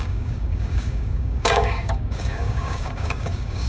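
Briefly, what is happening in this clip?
Rustling and handling of a nylon-and-mesh running hydration vest and its water bladder, in irregular scrapes and crinkles over a low steady hum.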